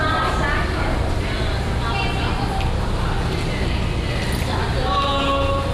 Hualien Station, Taiwan - At the train station platform
At the train station platform
Binaural recordings
Hualien City, Hualien County, Taiwan, 14 December 2016, 18:09